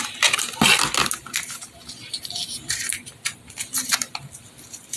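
Small plastic miniature toy pieces and their packaging handled by hand: a few sharp crinkles and light clicks in the first second and a half, then faint scattered ticks of fiddling.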